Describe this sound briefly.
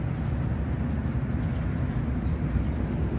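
Steady low outdoor rumble with a faint hum under it, the kind made by wind on the microphone or distant traffic.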